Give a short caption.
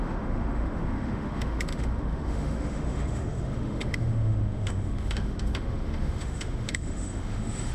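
Road traffic on a city street.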